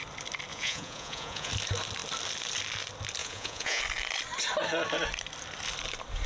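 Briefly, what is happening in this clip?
Wet squelching and plastic crinkling as a plastic bag of creamy vegan jalapeño popper filling is squeezed by hand, pushing the filling out in ropes.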